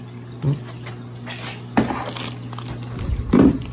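Plastic media trays of a Fluval 307 canister filter being handled and lifted out, with bagged media crinkling and a few light plastic knocks. The loudest, a dull thump, comes near the end. A steady low hum runs underneath.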